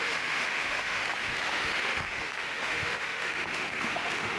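Audience applauding steadily, many hands clapping at once, at the close of a lecture.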